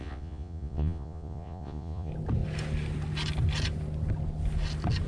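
Small boat sitting on open water: a steady low hum, with a few sharp knocks about a second, two and a half seconds and five seconds in, and short bursts of hiss from water or wind.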